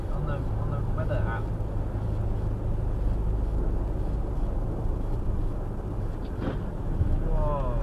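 Steady road and engine noise heard inside a moving car's cabin at motorway speed, with faint voices in the first second or two and again near the end.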